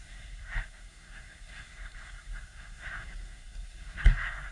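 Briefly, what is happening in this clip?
Sliding down a snowy trail with a steady low rumble of wind on the camera microphone, broken by short bursts of edges scraping the snow.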